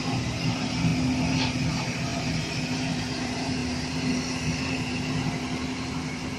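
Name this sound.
truck engine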